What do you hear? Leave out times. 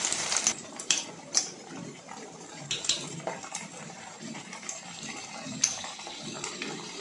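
Hot oil in a kadai sizzling as masala vada patties of chana dal dough are slipped in to deep-fry.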